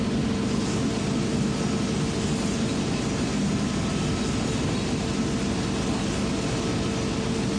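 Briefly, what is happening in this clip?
GFM four-hammer radial forging machine running as it forges a red-hot steel billet.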